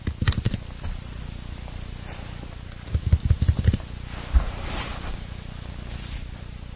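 Bumps and rustling right against a phone's microphone: two clusters of quick knocks, then a single thump and two short swishing rubs, over a steady low hum.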